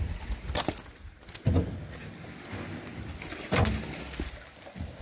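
Footsteps on dry reeds and shore debris: a few sharp crunching knocks, the loudest about three and a half seconds in, over a low steady rumble.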